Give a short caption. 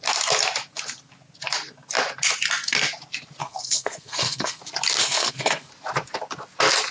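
A cardboard trading-card hobby box being torn open and its wrapped packs pulled out and handled: a run of irregular tearing, rustling and crinkling strokes with short gaps.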